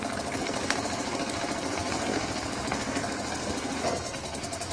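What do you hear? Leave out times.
Cyldon 13-2 toy steam engine with a semi-rotative valve, running steadily on live steam, with a rapid even beat of exhaust and a continuous hiss. Its overfilled boiler is priming, so water is carried over with the steam and spat out around the cylinder.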